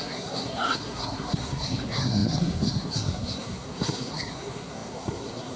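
A bird calling over and over in a quick run of short, high chirps, about three a second, which stops near the end. Beneath it is a low rumble that swells in the middle.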